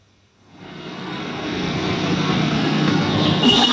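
Street sound with road traffic fading in and building steadily. Near the end a few short high thin tones join in.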